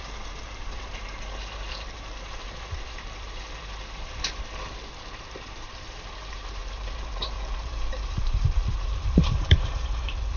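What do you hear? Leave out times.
Tomato sauce simmering in a steel pot, with occasional small pops and soft wet plops as raw hake slices are laid into the sauce by hand.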